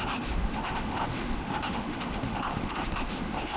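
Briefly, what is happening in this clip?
Felt-tip marker writing on paper: a quick run of many short strokes as a few words are written out.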